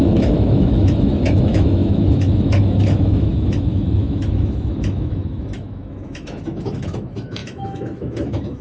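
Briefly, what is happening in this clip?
Škoda VarioLF tram running along the rails, heard from the driver's cab: a steady low rumble and hum with scattered clicks.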